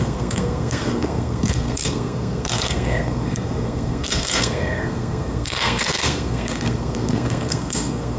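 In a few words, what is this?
puzzle cube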